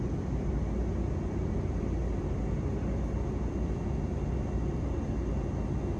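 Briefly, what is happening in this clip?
Cabin noise of an Airbus A320neo climbing out after takeoff, heard from a seat beside the wing: its Pratt & Whitney PW1100G geared turbofans running at climb power with rushing airflow. A loud, even rumble with a faint steady whine over it.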